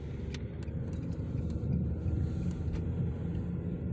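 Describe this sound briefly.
Car cabin road noise from the back seat of a moving car.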